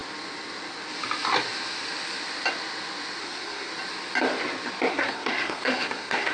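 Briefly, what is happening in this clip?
Soaked jeera samba rice being scooped out of a steel bowl into a metal pot of masala: a spoon and hands scrape and clink irregularly against the bowl and pot rims, with stretches of grains rustling as they drop in and are stirred.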